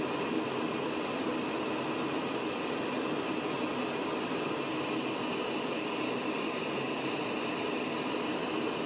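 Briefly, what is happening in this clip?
Aircraft engine and airflow noise heard from inside the cockpit on final approach: a loud, steady drone with a faint high whine over it.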